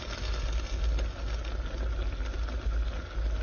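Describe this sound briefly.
Pot of rabbit stew simmering on the stove, a steady bubbling hiss with faint crackles.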